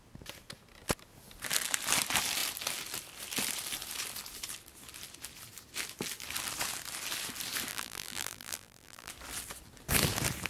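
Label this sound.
plastic bag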